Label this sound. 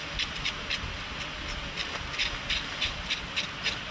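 knife scraping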